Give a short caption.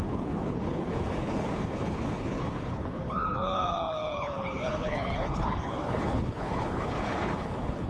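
Heavy wind buffeting the microphone of a rider on a Bolliger & Mabillard steel flying roller coaster (Manta) as the train runs through its course at speed.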